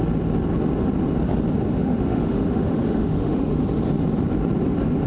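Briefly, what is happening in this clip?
Boeing 737-500's CFM56-3 turbofan engines at takeoff thrust, heard inside the cabin over the wing during the takeoff roll. A loud, steady rumble with fan whines on top.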